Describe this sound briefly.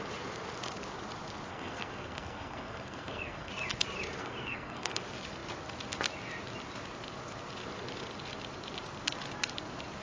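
Pet rat chewing a moth held in its paws.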